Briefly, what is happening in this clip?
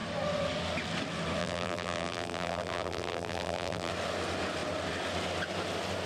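Engines of a pack of racing trucks running at speed on the circuit, a loud, steady mixed din of several turbo-diesel engines.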